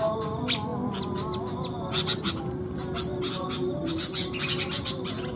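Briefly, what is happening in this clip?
Songbirds, bulbuls among them, chirping and calling in the trees over a bed of insect noise.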